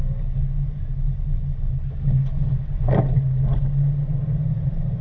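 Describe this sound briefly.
Steady low rumble of a car driving on a wet road, heard from inside the cabin.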